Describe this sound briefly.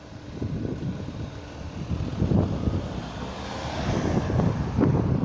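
Cars driving one after another over a railway level crossing just after the barriers have lifted.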